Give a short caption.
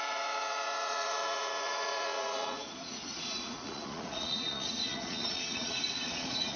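Freight locomotive's multi-chime air horn approaching a level crossing, sounding about six blasts, mostly long with one short one, the last held until the train reaches the crossing.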